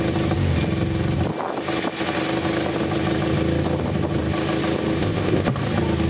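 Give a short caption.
Mazda RX-8's freshly installed 13B two-rotor rotary engine running just after being started.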